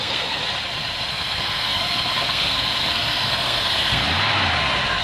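Chevrolet 350 small-block V8 idling steadily, heard close up from the open engine bay.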